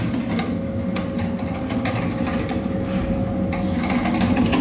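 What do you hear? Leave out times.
Supari (areca nut) cutting machine running as whole nuts are fed in and sliced, a dense rapid clatter of clicks from the blade and gears over a steady hum.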